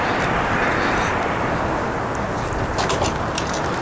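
Steady outdoor background noise of distant road traffic, with a few faint clicks about three seconds in.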